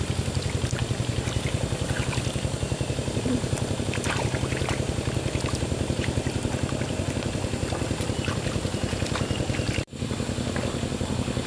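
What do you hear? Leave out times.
Small diesel engine of a walking tractor running steadily while plowing a wet rice field, with a quick even pulse.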